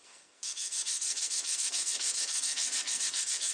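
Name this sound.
abrasive pad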